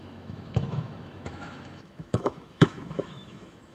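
Football being kicked during goalkeeper training: a series of sharp thuds, with the loudest strikes bunched in the second half.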